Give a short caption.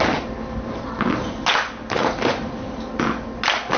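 Sparse percussion beat.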